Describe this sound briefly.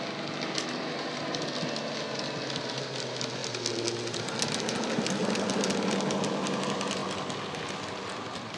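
Accurascale OO gauge Class 55 Deltic model's DCC sound decoder, with the Legomanbiffo sound file, playing the Deltic's engine through the model's speaker.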